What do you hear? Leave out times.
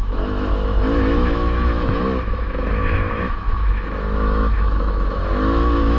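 Dirt bike engine revving up and down as the bike is ridden along rough singletrack, with heavy rumble of wind and buffeting on the helmet-mounted microphone.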